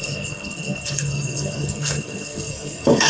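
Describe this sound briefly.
Metal ladle clinking and knocking against a cooking pot as tomato sauce is ladled into plastic cups, with scattered clinks and clunks.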